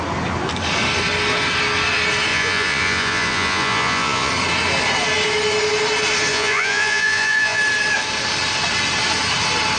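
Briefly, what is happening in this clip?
Magician's large circular buzz saw running: a steady whirring with whining tones.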